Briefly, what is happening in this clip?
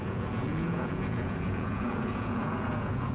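A pack of old saloon banger-racing cars running round a shale oval together, their engines overlapping in a steady drone.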